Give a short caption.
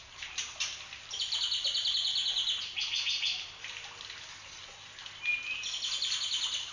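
Juvenile white-rumped shama, a little over two months old, singing in repeated bouts of rapid, high warbling phrases.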